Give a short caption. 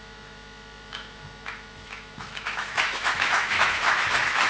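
A steady electrical mains hum with many overtones, slowly fading.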